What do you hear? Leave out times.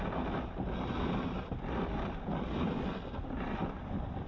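Snowboard sliding and carving down a groomed slope, its edges scraping and hissing over the snow in uneven surges, with wind rushing over the microphone.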